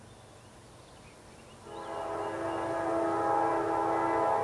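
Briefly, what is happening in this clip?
Norfolk Southern freight locomotive's air horn sounding as the train approaches, the pattern used for a road grade crossing.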